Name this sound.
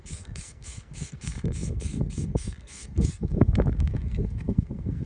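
spray can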